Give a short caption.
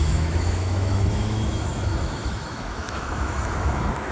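Road traffic.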